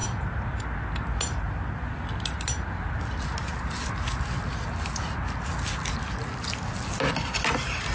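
A long slicing knife cutting the bone rack off a smoked prime rib on a cutting board, with faint scrapes and small clicks. Near the end come two sharp knocks of the blade, half a second apart. A steady low background noise runs underneath.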